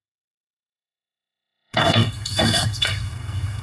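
Dead silence for about two seconds, then faint handling sounds: a few light knocks and clicks over a low hum as a glass dessert cup is set into a refrigerator.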